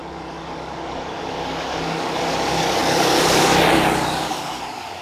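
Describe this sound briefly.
Home-built go-kart's small engine driving past.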